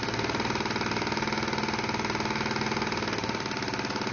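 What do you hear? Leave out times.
Compressed-air engine running steadily under an automatic speed controller. Its sound changes in steps several times as the controller opens and closes the air valves, bringing the speed up to about 1,400 rpm and back down toward a 1,000 rpm target.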